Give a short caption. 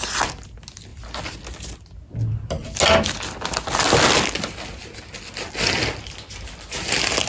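Plastic courier mailer bag being torn open and a garment's clear plastic wrapper crinkled as a sweatshirt is pulled out of it: irregular rustling and crinkling.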